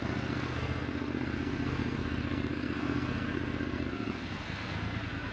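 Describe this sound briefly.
Triumph Scrambler 1200 XC's 1200 cc parallel-twin engine heard from the rider's seat in city riding.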